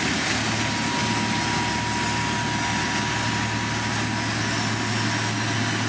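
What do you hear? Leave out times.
Heavy diesel road-construction machinery running steadily.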